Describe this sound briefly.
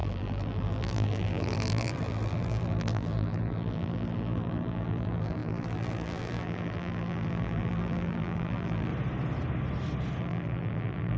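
Cabin noise inside a GAZelle Next minibus on the move: a steady engine drone over road noise.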